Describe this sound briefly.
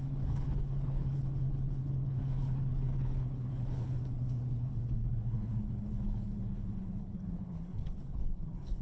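Car driving slowly through city streets, heard from inside: a steady low rumble of engine and tyres with a deeper engine hum that swells and fades as the car moves off and slows.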